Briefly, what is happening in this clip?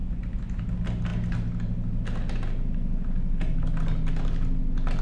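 Typing on a computer keyboard in several quick bursts of key clicks with short pauses between them, over a steady low hum.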